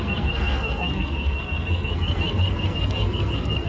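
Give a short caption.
City street ambience.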